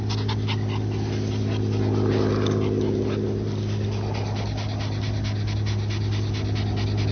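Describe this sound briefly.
Dogs panting close by, a quick run of rhythmic breaths, over a steady low hum.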